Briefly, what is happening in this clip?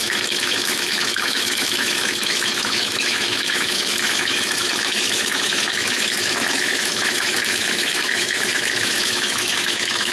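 Flour-coated chicken pieces deep-frying in hot oil in a pot: a steady sizzle with dense crackling.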